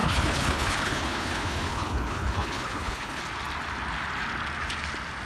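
A car drives past on a wet road, its tyres hissing, loudest just at the start and fading off. Behind it is a steady hiss of falling rain.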